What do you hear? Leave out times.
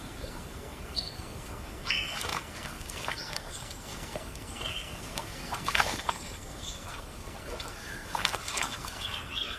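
Riverside ambience: birds giving short, scattered chirps over faint running water, with a few brief splashes.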